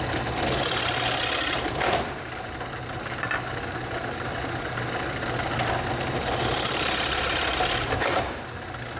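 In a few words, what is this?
drill press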